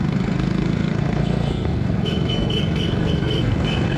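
Wind rushing over the microphone of a camera on a moving bicycle, mixed with motorcycle engines. A high, broken tone comes and goes from about two seconds in.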